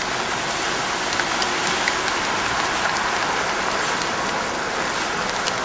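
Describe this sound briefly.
Steady rain falling, with scattered drops ticking on nearby surfaces.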